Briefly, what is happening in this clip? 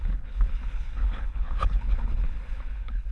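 Skis sliding and turning down a snowy slope, with repeated swishes and several sharper scrapes as the edges bite. Under it runs a steady low wind rumble on the microphone.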